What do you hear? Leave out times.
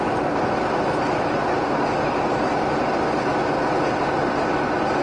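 Class 33 diesel-electric locomotive standing and idling.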